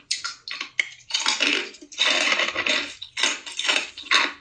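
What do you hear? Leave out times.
Hard ice being bitten and crunched between the teeth close to the microphone.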